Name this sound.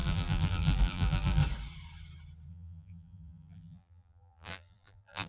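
car starter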